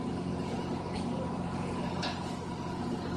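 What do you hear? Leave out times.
Steady drone of a running engine, with a handful of short sharp metallic clicks from the pipe vise being worked by hand.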